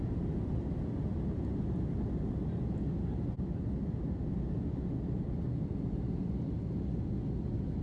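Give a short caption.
Jet airliner's engines at takeoff thrust heard from inside the cabin: a steady loud rumble with rushing air as the plane lifts off and climbs.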